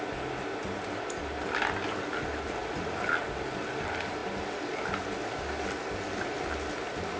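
Ball of sticky rice dough deep-frying in hot cooking oil: a steady sizzle and bubbling, with a few sharper pops about one and a half and three seconds in.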